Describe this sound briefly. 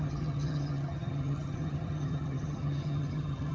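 Diesel train engine running at a platform with a steady low hum.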